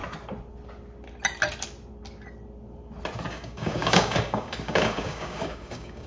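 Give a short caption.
Flour being measured out: a paper flour bag rustling and a measuring cup scraping and knocking as flour is scooped and tipped into a mixing bowl, in a few short bursts with scattered sharp clicks.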